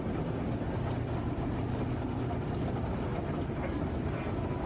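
Escalator running: a loud, steady mechanical rumble.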